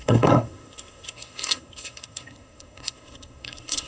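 A single thump about half a second in, as a tool is set down on the wooden workbench, then light metallic clicks of small carburetor parts being handled as the float and its pin come free of the Weber carburetor top.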